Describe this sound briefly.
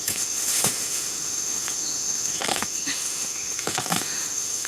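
Sharp, irregular chops of a machete cutting into soil and roots around a giant taro corm.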